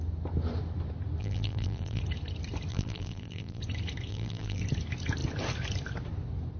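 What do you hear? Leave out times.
Engine oil pouring in a stream from a 2011 Honda Accord's oil-pan drain hole into a catch pan just after the drain plug comes out, heard as a faint splashing trickle.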